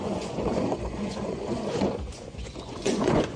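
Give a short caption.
Crackling, gritty noise of plastic toy trucks rolling over wet mud and grit.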